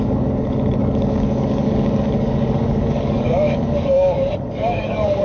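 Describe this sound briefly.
Semi truck's engine and road noise heard inside the cab at highway speed: a steady drone.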